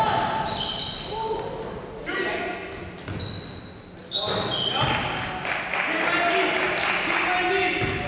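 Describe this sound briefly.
Basketball being played on a hardwood gym floor: sneakers squeak in short high chirps, the ball bounces, and players call out. Everything echoes in the large hall.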